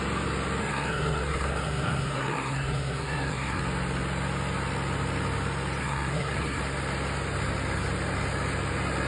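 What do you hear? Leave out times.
Diesel tractor engine pulling a heavily loaded soil trolley.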